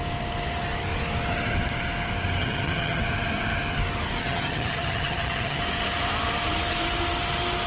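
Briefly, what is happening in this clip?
Wind buffeting the microphone in a steady low rumble, under a faint steady hum.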